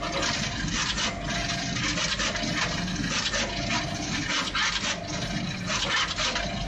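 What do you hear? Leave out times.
Juki pick-and-place machine running at full speed: its placement head moving and clicking rapidly over a steady rushing noise.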